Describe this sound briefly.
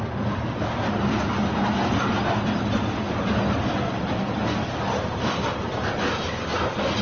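Loaded coal train cars rolling past at close range: steel wheels clicking and clattering over the rails amid a continuous heavy rumble.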